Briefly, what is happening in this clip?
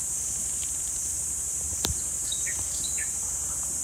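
Steady high-pitched insect drone.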